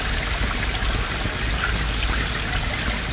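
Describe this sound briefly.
Steady rushing of running water.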